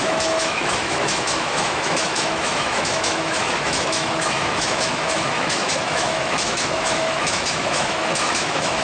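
Several vertical form-fill-seal packing machines running together: a fast, uneven clatter of sharp clicks and clacks as they form, seal and cut bags, over a steady mechanical noise. A short tone repeats roughly once a second.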